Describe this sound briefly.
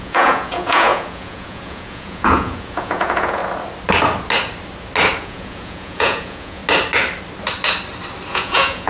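Irregular sharp knocks and metallic clinks, about a dozen, as the parts of a RockShox Boxxer fork are handled and set down on a workbench.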